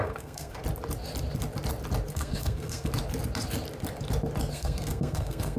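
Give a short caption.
Hands kneading a soft, freshly oiled yeast dough in a plastic bowl.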